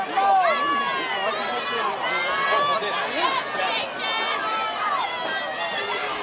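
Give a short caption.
Football crowd and sideline players shouting and cheering over one another.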